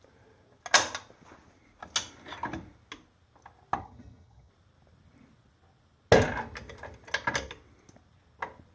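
A cast-iron machinery jack worked with a long steel bar in its handle socket, lifting a heavy surface grinder. It gives separate metallic clacks and ratchet clicks, with a denser run of clattering about two-thirds of the way through.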